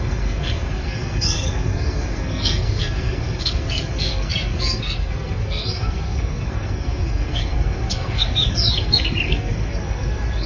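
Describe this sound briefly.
Backyard birds chirping: many short, quick calls, scattered and overlapping, over a steady low background rumble.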